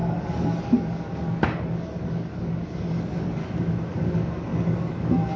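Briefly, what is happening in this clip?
Heavy plaster casting moulds being lifted apart and handled.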